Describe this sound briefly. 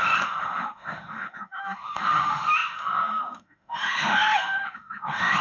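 A flock of domestic geese honking loudly and repeatedly, in bursts of many overlapping calls with short pauses between.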